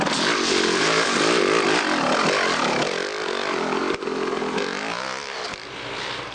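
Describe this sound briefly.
Dirt bike engines revving up and down, the pitch rising and falling again and again as riders ride past, swelling louder several times.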